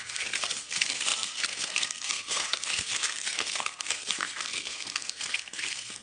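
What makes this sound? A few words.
chewing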